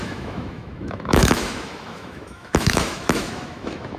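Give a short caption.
Firework cake firing in repeated volleys.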